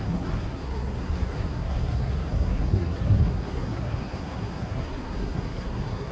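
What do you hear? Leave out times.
Waterfall: a steady rush of falling water.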